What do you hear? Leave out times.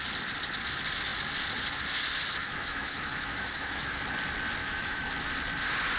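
Wind rushing over a camera on a moving motorcycle at road speed, with the motorcycle's engine running steadily underneath.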